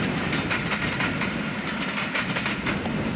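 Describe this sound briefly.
Steam-hauled passenger coaches rolling past at close range, the wheels clicking over rail joints in a steady clickety-clack.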